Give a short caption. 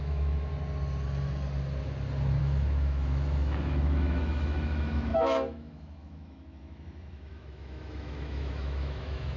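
Diesel semi trucks rumbling past with air horns sounding in several held blasts.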